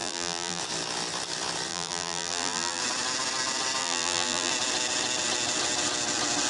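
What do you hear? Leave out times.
Handheld power drill turning a 3D-printed filament winder, spooling PLA filament from one spool onto another.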